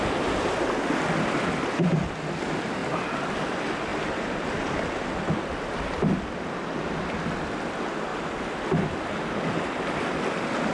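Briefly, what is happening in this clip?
Whitewater rushing steadily around an open canoe running class II rapids in a brook.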